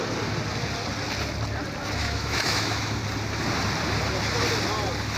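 Waves of the Bosporus surging and breaking against the rocky shore: a steady wash of surf, with heavier splashes about two and a half seconds in and again near the end.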